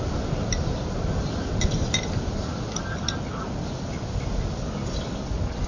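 Metal spoons clinking against glass soup bowls: a dozen or so light, separate taps scattered through, over a steady low background rumble.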